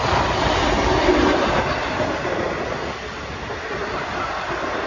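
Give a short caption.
V/Line N class diesel-electric locomotive passing with a passenger train.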